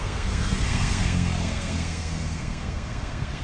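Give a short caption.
Street traffic rumbling steadily.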